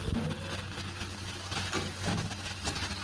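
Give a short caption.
Onions and chopped tomatoes sizzling in a kadai over a steady low hum.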